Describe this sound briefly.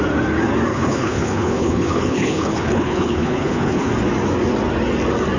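A pack of BriSCA F1 stock cars' V8 engines racing flat out, loud and continuous, many engines overlapping with their pitch rising and falling as the cars pass close by.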